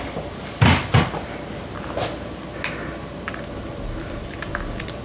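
A few light knocks and clicks as plastic die-cutting plates and metal dies are handled, taken apart and set down. There are two knocks close together about half a second in and a single sharper click about halfway through, with faint small ticks between.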